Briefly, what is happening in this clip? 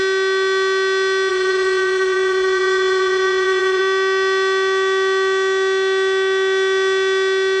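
Roof-mounted civil defence siren sounding the Austrian all-clear (Entwarnung) signal: one loud, unbroken tone held at a fixed pitch, neither rising nor falling. The steady tone is what marks it as the all-clear rather than a warning.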